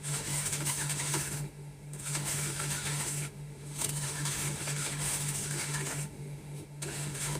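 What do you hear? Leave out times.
A metal utensil stirring a milky coconut-milk and sugar mixture in a plastic mixing bowl.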